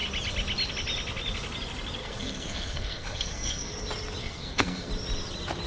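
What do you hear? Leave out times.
Birds singing.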